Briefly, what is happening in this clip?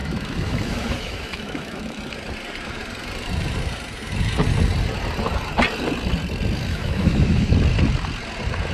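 Mountain bike rolling fast down a dirt singletrack: knobby tyres rumbling over dirt and roots, with a few sharp clacks and rattles from the bike as it hits bumps.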